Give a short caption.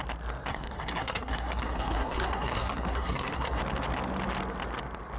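Wind buffeting an action camera's microphone on a moving bicycle: a steady low rumble with crackles, mixed with tyre and road noise as cars drive past close by.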